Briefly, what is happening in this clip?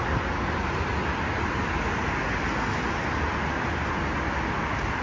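Steady road traffic noise from a busy multi-lane highway, cars passing in a continuous rush with no single vehicle standing out.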